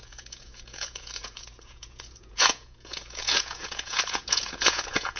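Trading-card pack wrapper being torn open and crinkled by hand: a run of crackly rips and rustles, loudest about two and a half seconds in and again near the end.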